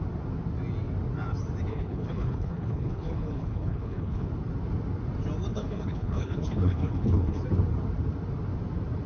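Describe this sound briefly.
Steady low road and tyre rumble heard from inside a car's cabin cruising at highway speed.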